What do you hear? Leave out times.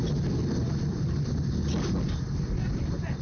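Tram running along the street, heard from inside the car: a steady low running noise of motors and wheels on the rails.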